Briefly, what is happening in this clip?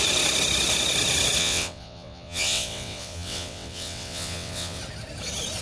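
Redcat Gen7 RC crawler's electric motor and gears whining steadily at a high pitch as its wheels spin in snow.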